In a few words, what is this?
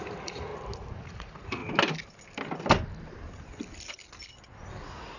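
car door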